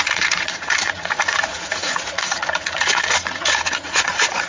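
Instant cup noodle packaging being torn open and peeled by hand: plastic wrap and the paper lid crinkling and rustling in irregular crackles and ticks.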